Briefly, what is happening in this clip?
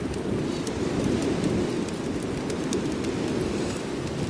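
Wood fire burning under a wire grill: a low, steady rush of flames with sharp crackles and pops.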